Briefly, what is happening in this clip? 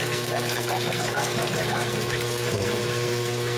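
Water trickling, with a steady low electrical hum underneath.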